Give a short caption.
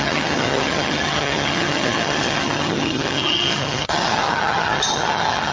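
Street crowd and traffic: many voices and shouts over the noise of running vehicle engines, with a couple of short high beeps.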